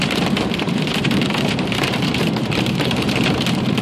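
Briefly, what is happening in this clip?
Heavy rain pelting a car's windshield and roof, heard from inside the car as a steady, dense patter of drops with a low rumble underneath.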